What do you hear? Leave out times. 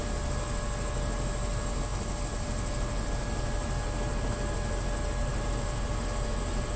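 Helicopter turbine engine and rotor running on the ground, heard from inside the cabin: a steady whine with a few held tones over a dense rumble.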